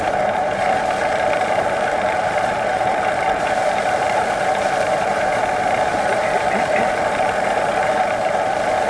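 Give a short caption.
Steady hum from the bike as it rides along, an even, unchanging drone with no rises or falls in pitch or loudness.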